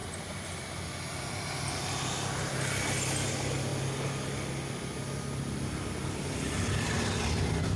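Motorcycle engines passing: one swells and fades about three seconds in, and another grows steadily louder near the end.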